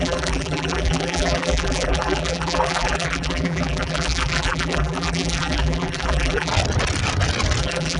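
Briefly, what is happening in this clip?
Wind buffeting the microphone on a motorcycle riding at about 70 km/h, a loud steady rush with the engine and tyre noise underneath.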